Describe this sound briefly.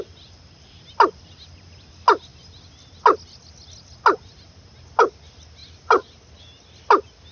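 Rail (gà nước) calling.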